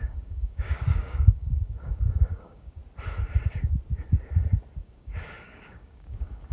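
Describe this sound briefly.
Breathing close to the microphone.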